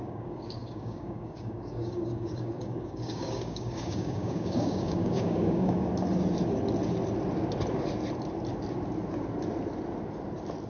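Plastic wrapping rustling and crinkling as it is pulled around a large cardboard cargo box, starting about three seconds in. A steady low hum runs underneath.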